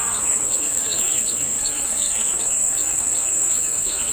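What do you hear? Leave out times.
Steady high-pitched drone of insects.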